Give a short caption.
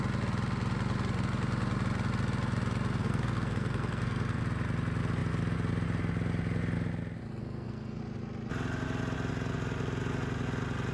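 Single-cylinder Yanmar diesel engine of a hand tractor running steadily under load as it tills through a muddy rice paddy.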